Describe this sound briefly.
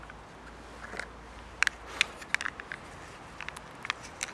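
Foil wrapper of a stock cube crinkling and crackling as it is picked open by hand: scattered short, sharp crackles.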